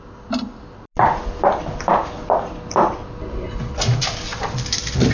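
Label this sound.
clock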